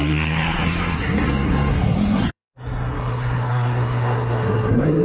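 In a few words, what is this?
vehicle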